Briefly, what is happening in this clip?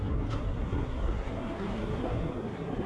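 Ocean surf washing against a rock platform.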